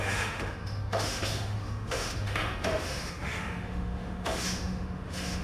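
Irregular knocks and clatter, about one or two a second, over a steady low hum, with a second low tone joining about halfway through.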